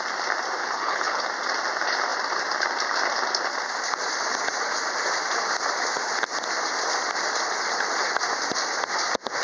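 Steady rain falling, an even hiss with scattered faint drop ticks, dipping briefly near the end.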